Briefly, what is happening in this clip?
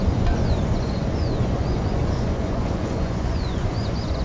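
Small birds chirping and trilling over a steady low outdoor rumble.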